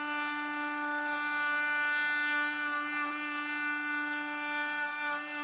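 Small router with a chamfer bit, mounted under a chamfering table, running steadily at speed with a constant, even whine.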